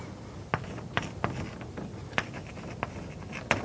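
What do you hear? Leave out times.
Chalk writing on a blackboard: an irregular run of sharp taps and short scratches as symbols are written.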